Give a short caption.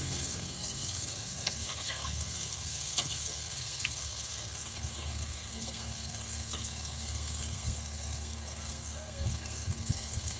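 Rice-flour peanut cracker batter frying in a large wok of hot oil.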